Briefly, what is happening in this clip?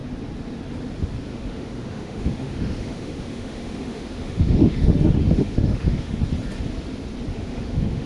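Wind buffeting the microphone: a low rumble that comes in several gusts, swelling and fading.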